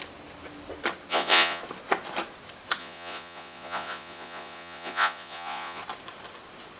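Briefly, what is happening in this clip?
Small handling sounds of old twisted hanging wire being untwisted and pulled from the back of a wooden mirror frame: scattered light clicks and ticks.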